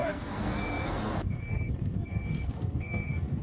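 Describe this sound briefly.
Diesel engine of a multi-axle Terex-Demag all-terrain mobile crane running as it drives and manoeuvres, its revs falling and rising. In the latter part a reversing alarm beeps steadily over the engine.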